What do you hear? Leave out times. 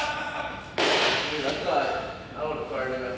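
Loaded barbells with rubber bumper plates hitting lifting platforms: a series of heavy thuds with ringing plate clatter, about seven over the stretch.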